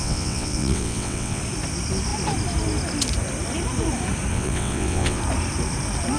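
Outdoor night ambience: insects trilling steadily in a high, pulsing chorus, with faint distant voices of people walking on the path and a low background rumble.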